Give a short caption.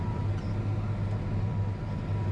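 Tractor engine running steadily under load from inside the cab, powering a Knight manure spreader that is slinging manure out the side. A thin steady whine sits over the low drone.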